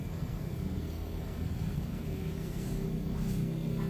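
Straight razor scraping stubble on the chin and neck, with faint strokes near the end, over a steady low rumble.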